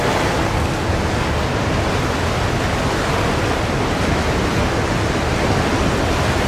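Steady, even rushing noise of wind and river water, with no distinct events.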